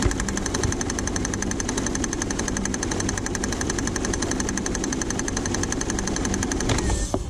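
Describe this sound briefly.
A 2000 Saturn L300's 3.0-litre V6 running with a loud, rapid, even knocking rattle from its belt drive, which the mechanic hears as coming from the timing belt.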